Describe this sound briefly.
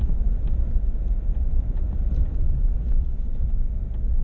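A Jeep driving along a rough dirt road, heard from inside the cab: a steady low rumble of engine and tyres.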